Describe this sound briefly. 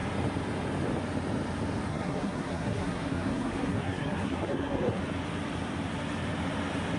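Yanmar YH850 rice combine harvester's diesel engine running steadily under load as the machine cuts and threshes rice, a continuous drone of engine and machinery.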